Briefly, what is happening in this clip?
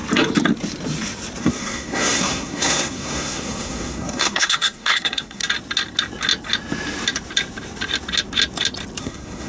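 Metal clinks and scrapes as a heavy cast flywheel is shifted and pushed by hand onto the crankshaft flange and its locating pin.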